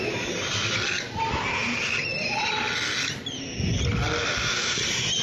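Cockatiel chicks giving raspy, hissing calls in a run of phrases about a second long each, with faint whistly tones in them.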